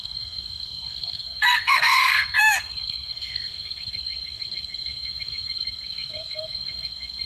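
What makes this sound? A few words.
rooster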